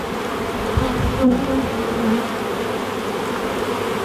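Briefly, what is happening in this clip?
Honey bees buzzing around an opened nuc hive as its frames are moved, a steady hum of many bees in flight.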